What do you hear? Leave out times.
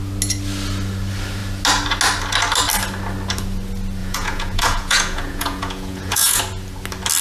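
Hand ratchet working a bolt at the bottom of a motorcycle fork leg by the front axle: metal clicks as the tool goes on.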